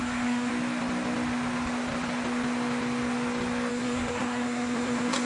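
A steady low hum over a faint even hiss, unchanging throughout.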